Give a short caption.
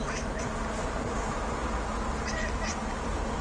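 Domestic cat chirping and chattering at birds.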